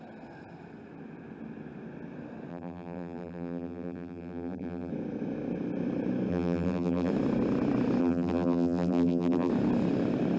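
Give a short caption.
A long procession of motorcycles riding past with engines running, many engines overlapping with pitch rising and falling as riders rev and change gear.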